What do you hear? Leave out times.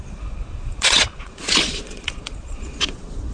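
Dry, dead vegetation crunching and rustling close by.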